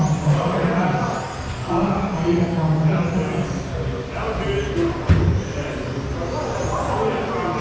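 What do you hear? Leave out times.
Electric 1/10 RC touring cars with 21.5-turn brushless motors racing, their motors whining in rising sweeps again and again as they accelerate out of the corners, over the chatter of people talking.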